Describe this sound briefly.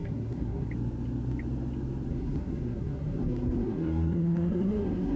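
Car engine and road rumble heard inside the cabin.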